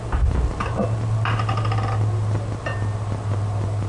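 Metal screw lid of a glass jar being worked off and set down on a stone counter: a few small clicks, then a sharp metallic clink about one and a half seconds in that rings briefly, and another light click near the end. A steady low hum runs underneath.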